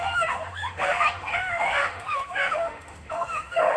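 Pack of rabbit hounds baying and yipping in overlapping calls while running a rabbit, with a short lull about three seconds in.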